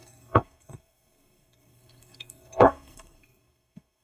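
Two brief sounds against near silence: a faint short click about half a second in, then a louder clink near three seconds, as a drinking glass is handled and set down on a table.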